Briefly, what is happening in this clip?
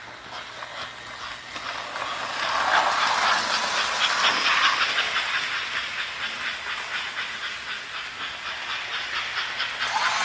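American Flyer 346 0-8-0 model steam locomotive running along S gauge track, a hissing mechanical run with fine rapid clicking that swells and fades as it passes, with a few brief breaks.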